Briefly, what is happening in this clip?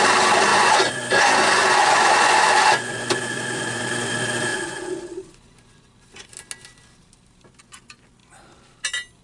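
Drill press driving a four-flute countersink bit into steel plate.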